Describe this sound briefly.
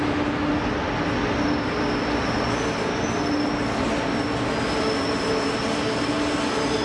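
Amtrak Acela Express trainset pulling in alongside the platform and slowing toward a stop, its cars passing close by. Steady high whining tones sit over the continuous noise of the wheels on the rails.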